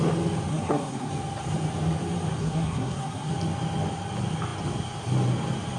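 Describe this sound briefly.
Homemade rotary veneer peeling machine running, its electric motors turning a log against the knife as a continuous sheet of veneer peels off.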